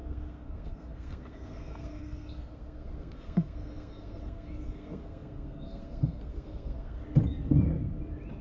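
Wiegand alpine coaster sled running along its steel rail with a steady hum. A few sharp knocks come through, loudest near the end.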